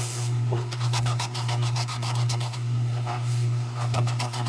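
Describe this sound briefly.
Bic felt-tip marker scratching quickly back and forth on paper, colouring in, with a couple of brief pauses.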